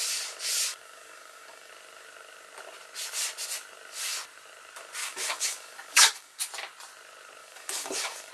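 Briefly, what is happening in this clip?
Hands handling fir boards and a strip of wood on a work table: a string of short, irregular scrapes and rubs, a few of them brief and much louder than the rest.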